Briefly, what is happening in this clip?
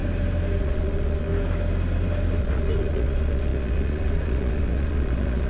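Diesel engines of two crawler excavators, a Hitachi ZX200 and a long-reach Volvo EC210B, running steadily with a whine over the low hum.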